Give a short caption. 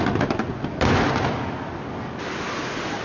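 Aerial firework shells bursting in quick succession.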